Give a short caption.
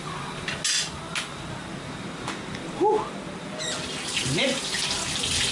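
A metal spoon stirring caramelizing bananas in a metal pot on a gas burner.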